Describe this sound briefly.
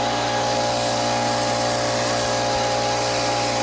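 Little Wonder Optimax walk-behind blower running steadily, its small gas engine and fan holding an even drone while it blows pine needles along the ground.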